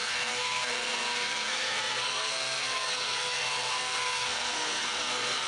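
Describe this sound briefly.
Handheld angle grinder grinding metal: a steady, harsh grinding with a wavering pitch.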